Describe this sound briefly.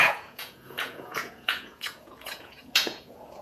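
A man panting and hissing short, sharp breaths through his mouth from the burn of Tabasco hot sauce.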